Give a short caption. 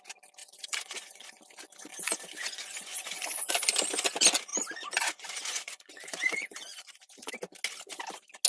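Dishes and cutlery clinking and clattering irregularly as they are washed by hand: many small knocks and clicks, some in quick runs, none loud.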